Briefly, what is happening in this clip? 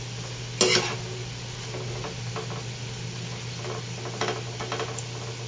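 A spatula stirring and tossing water spinach in a non-stick wok, with irregular sharp scrapes and taps against the pan over a light sizzle. A steady low hum runs underneath.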